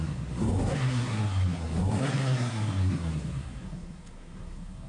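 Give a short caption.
Car engine with stock engine mounts and a loud exhaust, heard inside the cabin.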